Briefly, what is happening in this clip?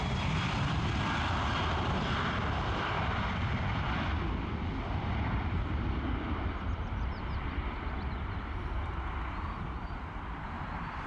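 Boeing 737-800's twin CFM56-7B turbofans at takeoff power during the takeoff roll.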